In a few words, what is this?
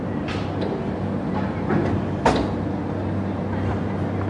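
die casting machine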